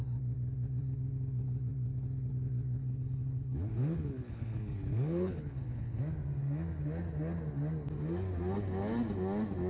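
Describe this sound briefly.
Snowmobile engine running at a steady speed.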